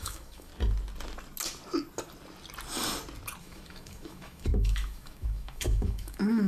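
Chewing and crunching of a steak-and-chips dinner, with a few sharp clicks of forks against plates.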